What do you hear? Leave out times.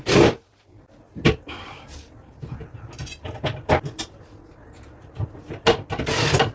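Knocks and clatter of work inside a wooden vanity cabinet, with short bursts from a cordless drill-driver screwing the metal drawer runners in place.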